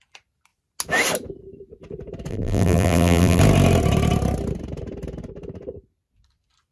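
Fuel vapour lighting off inside a mason-jar pulse jet model, with a sharp whoosh about half a second in. The combustion then runs as a rapid fluttering rumble with a steady drone on top. It swells to a peak, fades and cuts off suddenly about five and a half seconds in.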